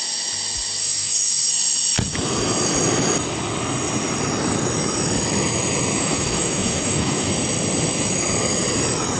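Handheld propane torch (Su-VGun on a blue propane cylinder) hissing with a high whistle as the gas is opened. A sharp click comes about two seconds in as it lights, and then its blue flame burns with a steady rush while it heats a stainless steel tankard.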